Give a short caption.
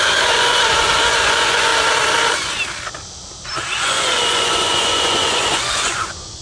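SKIL 40V brushless 10-inch pole saw cutting through a limb about three inches thick in about six bursts of running, with short pauses between them and a longer lull early on. The motor's whine dips in pitch at times as the chain bites into the wood.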